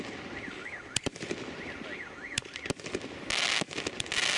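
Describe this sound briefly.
A 36-shot, 1.2-inch consumer fireworks cake (FP B305 'Brooklyn') firing a volley.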